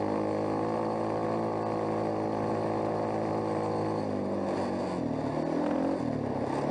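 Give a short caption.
Quad bike (ATV) engine running under load while towing a train of sleds through snow.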